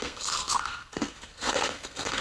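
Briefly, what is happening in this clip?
Crushed ice being bitten and chewed close to the microphone: a loud, rapid run of crunches and cracks.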